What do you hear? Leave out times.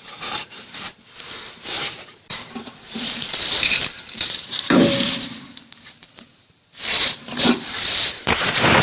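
Close-up handling noise of hands working on engine parts: scraping and rubbing with scattered clicks.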